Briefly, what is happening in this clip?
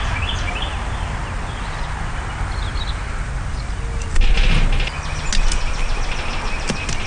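Low wind rumble on an outdoor bird-feeder microphone with faint distant bird chirps.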